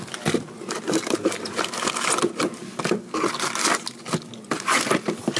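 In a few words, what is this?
foil wrapper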